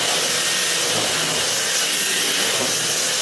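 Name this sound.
vacuum cleaner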